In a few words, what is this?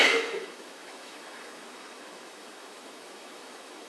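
room tone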